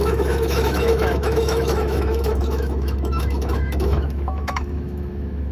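Steady low engine hum with a rushing noise over it; a higher tone in the hum drops away about three and a half seconds in.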